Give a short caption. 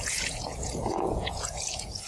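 Water poured from a jug, splashing and pattering faintly on the plastic lid of a battery box and running off onto concrete.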